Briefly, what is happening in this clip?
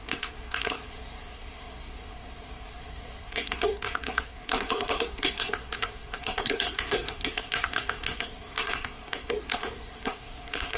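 Typing on a compact mechanical keyboard.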